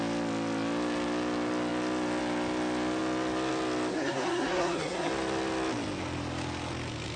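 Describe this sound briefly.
ATV engine running under throttle, its pitch dropping and climbing back again several times.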